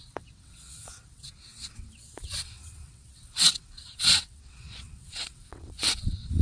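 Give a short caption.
A small spade chopping and scraping into wet clay soil, digging out a hole: a few sharp scrapes.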